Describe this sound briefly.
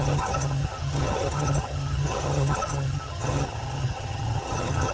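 TwoTrees SK1 CoreXY 3D printer printing.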